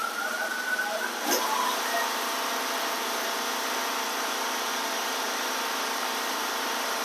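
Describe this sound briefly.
Briggs & Stratton 21 hp riding-mower engine running at idle.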